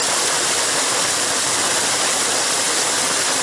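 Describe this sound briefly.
Water gushing steadily from a pipe outlet into a pond: an even rushing noise.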